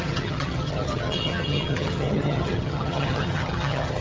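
Indistinct voices of people talking over a steady low rumble.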